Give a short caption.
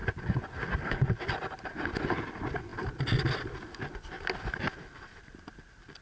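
Action camera being handled in a kayak, with irregular knocks and rustling.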